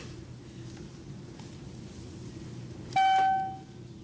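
A single flight attendant call-button chime: one bright ding about three seconds in that rings out for under a second. Under it runs a steady aircraft cabin hum.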